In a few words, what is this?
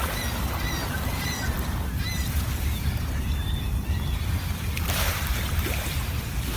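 waves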